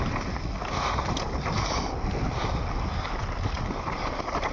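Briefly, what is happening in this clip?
Wind buffeting the microphone and tyres rolling over a dirt trail as a mountain bike descends at speed, with knocks and rattles from the bike over bumps.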